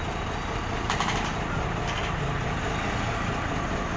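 Heavy diesel engine running steadily with a low rumble, with a brief rattle about a second in.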